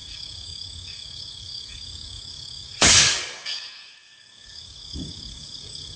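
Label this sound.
air rifle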